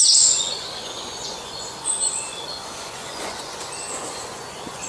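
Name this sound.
bird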